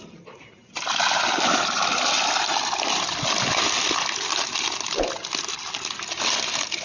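Water splashing and sloshing, with many small knocks, starting suddenly about a second in.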